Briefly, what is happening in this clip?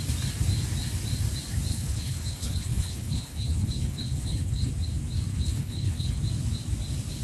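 Outdoor ambience.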